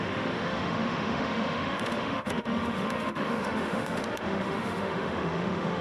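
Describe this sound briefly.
Boeing 777's twin jet engines running steadily at low taxi power as the airliner taxis and turns on the runway.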